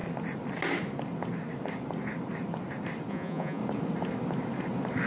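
A metal spoon clinking sharply against a small glass bowl twice, about half a second in and again near the end, as aloe vera gel is spooned into powders.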